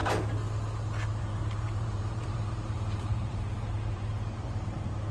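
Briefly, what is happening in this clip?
Diesel truck engine idling with a steady low drone.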